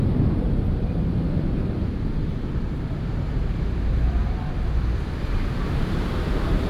中正示範市場, Hsinchu City - New market
in the new market, vendors peddling, Combined with shopping malls and markets
Hsinchu City, Taiwan, 26 August 2017